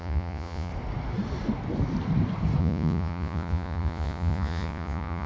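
Wind rumbling and buffeting on the microphone, a fluctuating low noise.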